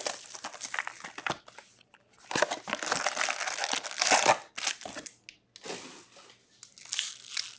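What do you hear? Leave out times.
Foil-wrapped Upper Deck Ice hockey card packs and their cardboard box crinkling and rustling as the packs are pulled out and handled, in irregular bursts with short pauses between.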